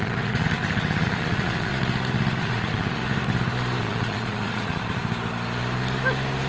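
Light single-seat autogyro's engine and propeller running steadily on the ground while its rotor spins up, a steady engine note with a fast rhythmic beat.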